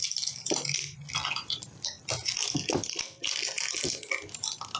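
Foil wrapper of a Pokémon trading card booster pack crinkling as fingers work it open at its crimped top edge, with many small irregular crackles and clicks.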